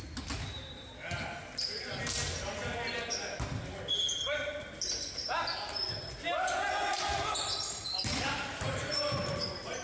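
Volleyball rally in an echoing gym: sharp slaps of the ball being hit, the loudest about three and a half seconds in, short high sneaker squeaks on the court floor, and players shouting calls midway through.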